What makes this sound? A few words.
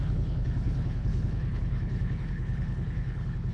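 motorcycle engine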